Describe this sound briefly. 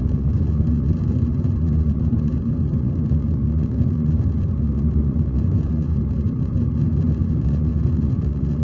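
Steady low rumble of jet engines and rushing air inside an airliner cabin in flight.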